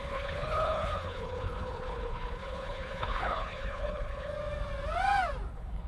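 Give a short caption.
ImmersionRC Vortex 250 Pro quadcopter's motors and propellers whining as it hovers low, the pitch shifting with throttle.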